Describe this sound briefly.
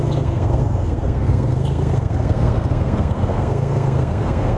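Suzuki Raider R150 carburetted single-cylinder four-stroke motorcycle engine running as the bike pulls away and rides through city traffic.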